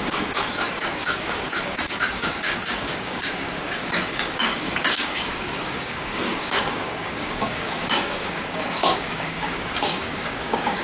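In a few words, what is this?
cutlery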